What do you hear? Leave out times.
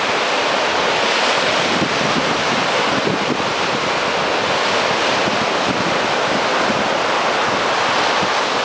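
Sea surf: small waves breaking and washing up a flat sandy beach, a steady rush of water whose hiss swells briefly a few times as a wave runs in.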